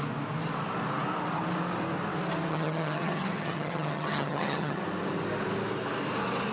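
Several banger racing cars' engines running together at speed as the cars race round the oval, a steady loud mass of engine noise. Two brief high hisses sound about four seconds in.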